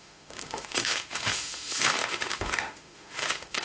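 Plastic soft-bait packs crinkling as they are handled and swapped in the hands. Irregular crackling starts about half a second in and dips briefly around the three-second mark.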